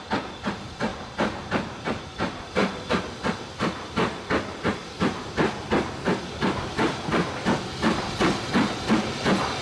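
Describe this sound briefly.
BR Standard 5MT 4-6-0 No. 73082 'Camelot', a two-cylinder steam locomotive, approaching under power with a steady rhythm of chuffing exhaust beats.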